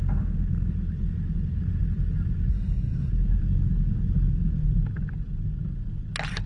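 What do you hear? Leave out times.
Land Rover Discovery driving slowly along a muddy, rutted track, heard from its bonnet: a steady low engine and drivetrain rumble.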